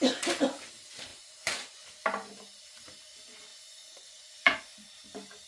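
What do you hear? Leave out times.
Thin wooden rolling pins knocking and rolling against small round wooden boards as flatbread dough is rolled out. The taps and clicks are irregular.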